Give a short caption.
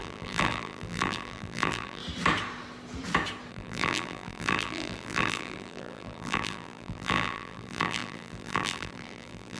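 Chef's knife slicing a zucchini into rounds on a plastic cutting board.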